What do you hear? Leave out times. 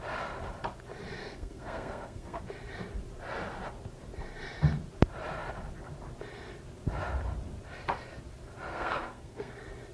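A woman breathing hard and rhythmically through an exercise set.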